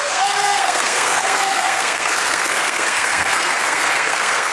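Audience applauding steadily, with a voice faintly audible over the clapping during the first two seconds.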